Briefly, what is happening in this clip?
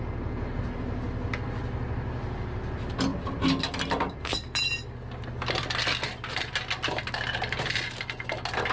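A truck engine idling steadily under scattered metallic clicks, clinks and knocks.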